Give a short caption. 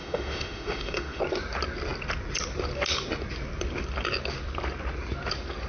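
Close-miked chewing of rice and curry eaten by hand, with many small wet mouth clicks and smacks and fingers working the rice on the plate.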